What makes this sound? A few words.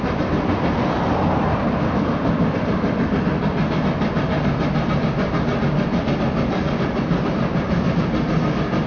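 steam locomotive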